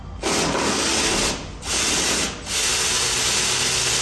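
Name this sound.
power ratchet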